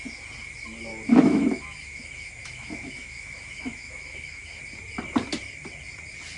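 Crickets chirping steadily in the night background. About one and a half seconds in there is one short loud low sound, and a few sharp clicks near the end come from a knife on a plate as pork belly is cut.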